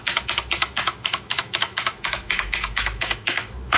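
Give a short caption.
Typing on an Akko 3087 tenkeyless mechanical keyboard with Akko pink linear switches: quick bursts of keystroke clacks separated by short pauses.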